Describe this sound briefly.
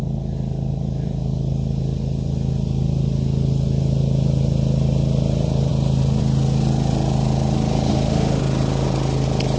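An engine running steadily.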